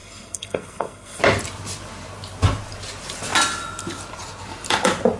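Scattered light knocks and clicks of kitchen handling: a silicone spatula scraping and tapping a plastic food container, and the container's plastic clip-on lid being picked up and handled over a wooden cutting board. The sharpest knock comes about one and a half seconds in, with a quick cluster of clicks near the end.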